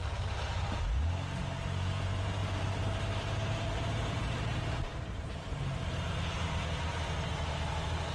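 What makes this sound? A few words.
vehicle engine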